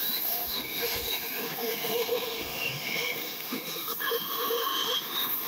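Cutting torch flame hissing steadily against the cast iron block of a seized Farmall H engine, heating the water jackets to thin the oil and free the stuck pistons.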